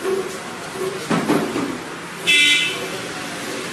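A short high-pitched toot about two and a half seconds in, over faint voices in the room.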